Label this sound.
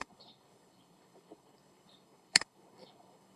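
computer keyboard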